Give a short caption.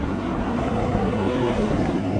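Riding noise from a GoPro on a moving recumbent trike: wind buffeting the microphone over a low road rumble.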